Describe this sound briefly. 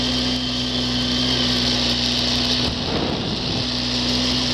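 ATV engine running at a steady cruising speed along a dirt trail, its pitch stepping up slightly a couple of times, under a steady rushing hiss, with a few brief thuds from bumps.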